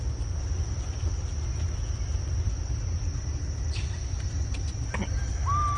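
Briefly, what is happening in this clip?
Outdoor woodland ambience.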